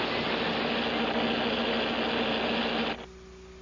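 Steady hiss of broadcast or tape noise that cuts off suddenly about three seconds in, leaving only a faint low hum.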